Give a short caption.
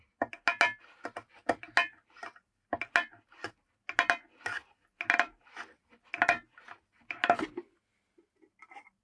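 Lid of a metal varnish tin being pried open with a thin metal tool worked around its rim.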